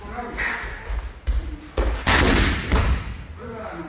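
An aikido partner's body lands on tatami mats with one loud thud a little past the middle, after a couple of lighter knocks on the mat.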